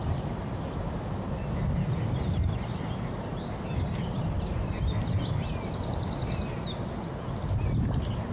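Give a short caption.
Outdoor ambience of small birds singing rapid, high trills in short bursts over a steady low rumble.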